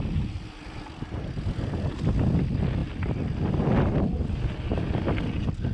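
Wind buffeting the microphone on a fast mountain-bike descent, with knobby tyres rolling over dirt and loose rock and the bike rattling over bumps. It eases briefly about half a second in.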